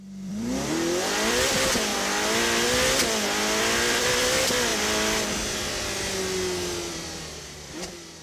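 A car engine accelerating hard through the gears: its pitch climbs and drops back at three upshifts, then it runs on and fades away, with a sharp hit near the end.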